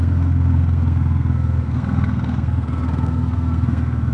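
Royal Enfield Classic 350's single-cylinder engine running steadily under way, breathing through a DNA Stage 2 performance air filter; the note drops slightly about two seconds in.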